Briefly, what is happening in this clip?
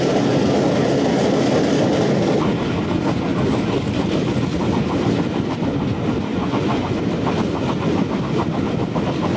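Train hauled by the Bulleid West Country class steam locomotive 34027 Taw Valley running along the line, its wheels clattering over the rail joints.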